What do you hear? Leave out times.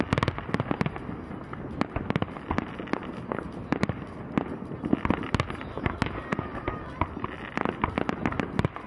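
Fireworks going off without a break: a dense mix of bangs, pops and crackles overlapping one another.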